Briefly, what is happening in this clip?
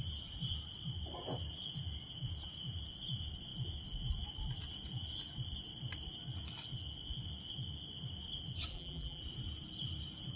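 Crickets and other night insects chirring in a steady, high, unbroken chorus over a low rumbling noise.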